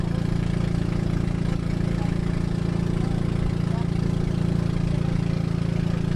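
Engine of a small motorized boat running steadily under way, a constant low hum with no change in speed.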